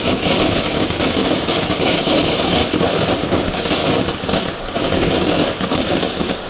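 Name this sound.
firework fountain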